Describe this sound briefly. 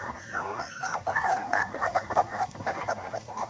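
A litter of young blue nose pit bull puppies crying.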